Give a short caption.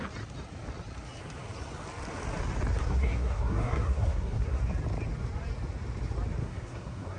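Strong storm wind buffeting the microphone, with rain.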